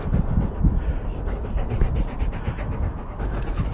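Several dogs panting after a run.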